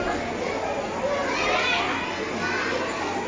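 Young children's voices chattering and talking over one another in a group.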